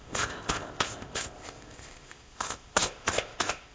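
Tarot cards being handled and laid out by hand: a string of soft flicks and taps, one cluster in the first second and another about three seconds in.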